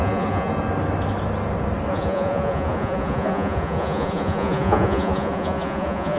Villa Arson, Nice, France - Bells and Birds near Villa Arson
Besides the birdlife and traffic around the Villa Arson a bell is slowly tolling from the church of St Batholome.